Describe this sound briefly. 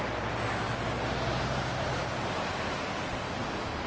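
Articulated lorries and cars going round a roundabout: diesel engine noise and tyre noise swell and fade as each vehicle passes.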